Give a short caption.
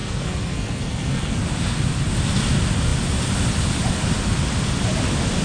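Heavy storm surf breaking and washing up the beach in a steady rush, the swell from a hurricane passing offshore, with wind buffeting the microphone in a low rumble.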